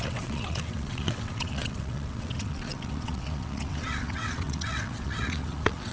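German Shepherd chewing raw chicken with scattered crunching clicks, while a crow caws about four times in the background a little past halfway, over a steady low hum.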